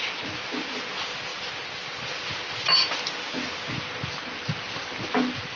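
A steel spoon stirring thickening custard milk in a steel pot, with one sharp metal clink of the spoon against the pot about halfway through and a softer clink near the end.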